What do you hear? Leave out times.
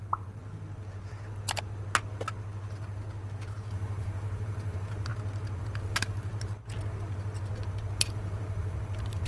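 A small screwdriver prying apart the snap-fit plastic case of an AC remote control. Scattered sharp plastic clicks and snaps sound as the clips give, over a steady low hum.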